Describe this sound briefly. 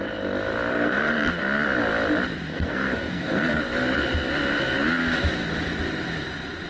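Motocross bike engine revving hard as the rider rides a dirt track. The pitch rises and falls off several times as the rider accelerates and eases off, with short knocks from the rough ground.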